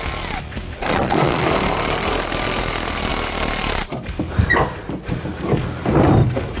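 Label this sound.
cordless ratchet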